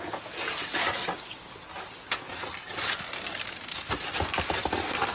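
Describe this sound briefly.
Handling noises: rustling, scraping and scattered light knocks and clicks as a cardboard pizza box is picked up and held up.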